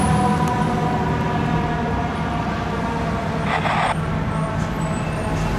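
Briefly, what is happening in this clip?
1996 E-One Cyclone TC fire engine's diesel engine pulling away, its sound slowly growing fainter as it moves off.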